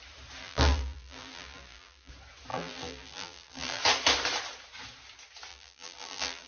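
Plastic packaging film rustling and crinkling as parts are unwrapped by hand, with one heavy thump about half a second in.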